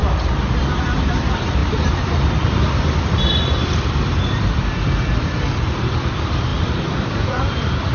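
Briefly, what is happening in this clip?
Steady city road traffic, a low rumble of passing vehicles.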